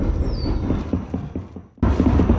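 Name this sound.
wind noise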